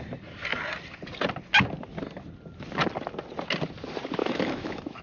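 Handling noises on a plastic kayak as a caught sheepshead is lifted and moved: scattered knocks and bumps, the loudest about one and a half seconds in, with rustling in between.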